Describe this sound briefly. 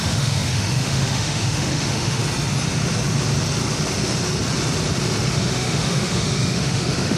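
Yamaha NMAX scooters riding together in a group, their single-cylinder engines running in a steady low drone mixed with road noise.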